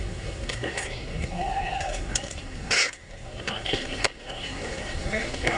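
Skateboard wheels rolling on the concrete of a skate bowl, a steady low rumble, with a sharp clack about three seconds in; voices call out over it.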